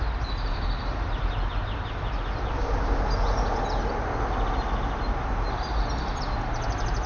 all the mornings of the ... - apr 9 2013 tue